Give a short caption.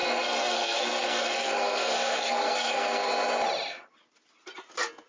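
Benchtop drill press running a Forstner bit into a plywood block, the bit cutting steadily.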